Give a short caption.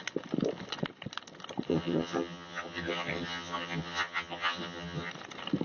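Underwater coral-reef crackle: a dense, irregular patter of sharp clicks and pops with no letup, the sound of snapping shrimp on the reef.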